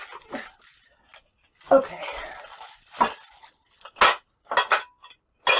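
Rustling and crumpling of packing material as glass dishes are lifted out of a box. Near the end come several sharp clinks and knocks of glassware, the loudest about four seconds in.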